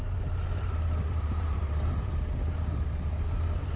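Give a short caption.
Husqvarna Norden 901 adventure motorcycle's parallel-twin engine running at low speed with a steady low note that rises and falls slightly, on a rough dirt trail, with frequent short knocks and rattles.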